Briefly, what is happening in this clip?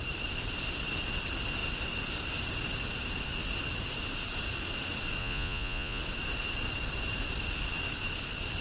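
F-15J Eagle's twin Pratt & Whitney F100 turbofan engines running at a steady idle: a loud, high-pitched jet whine over a rushing roar, holding one pitch throughout.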